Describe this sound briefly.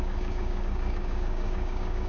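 Zetor tractor diesel engine running.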